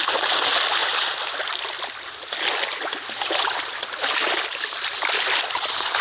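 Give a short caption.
Lake water lapping and splashing against a rock shore in many small splashes.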